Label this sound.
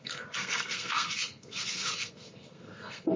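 paintbrush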